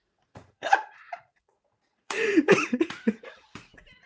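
Two men laughing hard: a few short gasping, hiccup-like laughs, a brief pause, then loud wavering laughter from a little over two seconds in.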